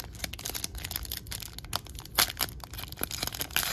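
Foil wrapper of a trading card pack crinkling and tearing as it is ripped open by hand: a dense run of sharp crackles that grows thicker and louder in the last second.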